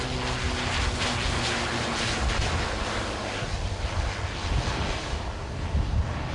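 Beechcraft King Air 200's twin turboprop engines running as the plane rolls out along the runway after landing, a steady hiss with a faint hum that fades after about two and a half seconds. Wind buffets the microphone underneath.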